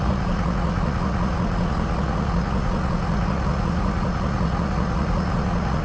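Ford 6.0-litre Power Stroke V8 turbo-diesel idling steadily shortly after start-up, with the glow plugs still drawing power and the alternator not yet charging.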